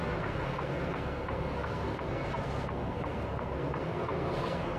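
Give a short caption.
Inside a semi-truck's cab.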